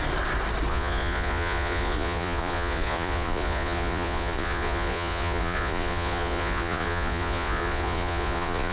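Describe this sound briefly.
A shallow woodland stream running over small waterfalls and rocks: a steady, unbroken babble of flowing water.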